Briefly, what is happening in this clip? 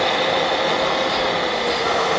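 Radio-controlled Cat D25D articulated dump truck model running its motors and hydraulics as the raised tipper bed comes down.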